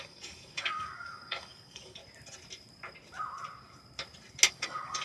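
Hand tools and metal parts at a vehicle's in-line fuel filter fitting: irregular metal clicks, the loudest a little before the end, with three short squeaks of metal rubbing.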